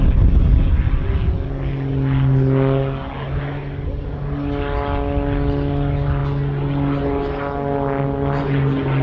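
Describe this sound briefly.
MXS-RH aerobatic single-engine propeller plane flying a display.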